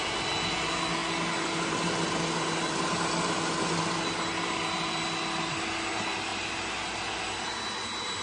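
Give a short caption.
Food processor motor running steadily while it blends chickpeas, tahini, garlic and olive oil into hummus.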